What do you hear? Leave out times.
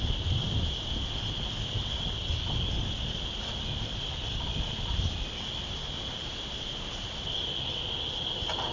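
A steady high-pitched insect-like drone that never breaks.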